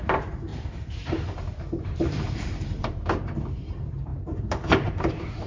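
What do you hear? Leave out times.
Car wiring loom being worked down a door pillar by hand: irregular rustling of the cable and clicks and knocks of it against the bodywork.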